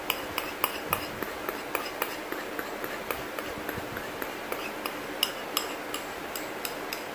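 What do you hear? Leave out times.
Light, scattered clinks and scrapes of a utensil against a ceramic mixing bowl as thick chocolate batter is scraped out into a ramekin.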